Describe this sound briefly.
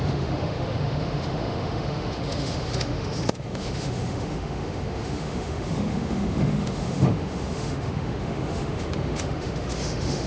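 Road traffic noise: vehicle engines running steadily.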